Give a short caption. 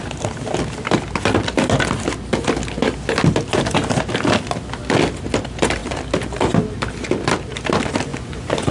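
Plastic-wrapped cardboard hobby boxes being shuffled and restacked: the shrink wrap crinkling, with irregular knocks and scrapes as the boxes are slid and set down.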